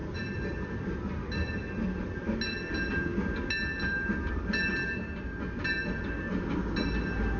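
Disneyland Railroad steam locomotive's bell ringing about once a second as the train approaches, over the low rumble of the train, which grows louder near the end as the engine rolls onto the bridge.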